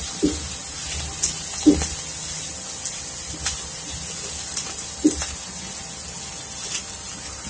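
Chopped carrot, onion, garlic and ginger sizzling steadily in oil in a wok as they are lightly sautéed, with a spatula scraping and knocking against the pan several times as the vegetables are stirred.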